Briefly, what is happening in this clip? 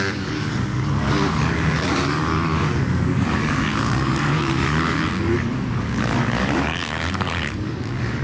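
Husqvarna motocross bike engine revving hard and dropping off again and again as it is ridden around the track and over jumps, its pitch rising and falling with the throttle.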